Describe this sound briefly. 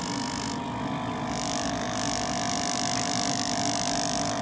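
Steady electric hum of the PowerFlea prototype paddle stirrer's motor running at speed, emulsifying olive oil and water in the flask.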